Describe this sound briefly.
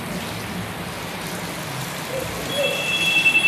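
Heavy rain falling steadily on a paved yard full of puddles, an even hiss.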